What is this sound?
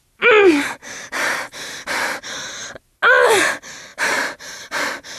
WIT3 - struggle
fear, scream, woman, frightened, human, persecution, pain, suspense, voice, female, hurt, breath, trouble, crime, trapped, cry, film, scared, breathing, girl, horror, struggle, tension, danger, gasp, threat